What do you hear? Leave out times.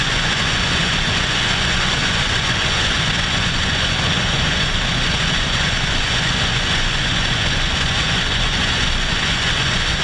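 Cessna 172SP in flight: its four-cylinder Lycoming engine and propeller droning steadily, mixed with rushing airflow over a camera mounted outside the fuselage.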